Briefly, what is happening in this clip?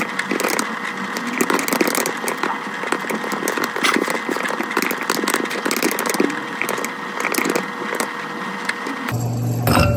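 Typing on a keyboard, quick light key clicks.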